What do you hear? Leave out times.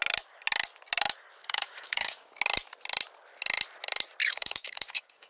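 A chalk line reel being cranked to wind its string back in.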